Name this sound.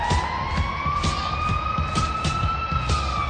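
goal siren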